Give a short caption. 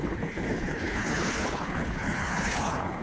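Wind buffeting the microphone: a loud, steady rumble, with several short whooshes that rise and fall.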